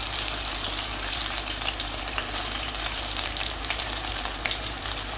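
Battered chicken pakoras deep-frying in hot oil: a steady sizzle with many small crackles and pops.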